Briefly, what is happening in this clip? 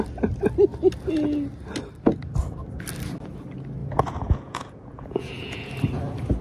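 Close handling noise from a hand and thumb rubbing and knocking against the phone camera, with scattered knocks and clicks.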